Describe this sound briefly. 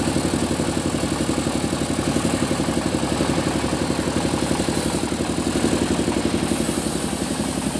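Band sawmill's engine running steadily under a continuous drone.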